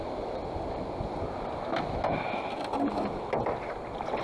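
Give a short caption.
A double-bladed paddle stroking through icy, slushy water beside a small aluminum boat: a steady wash of water, broken by several sharp knocks.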